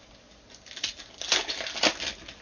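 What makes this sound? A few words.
card pack wrapper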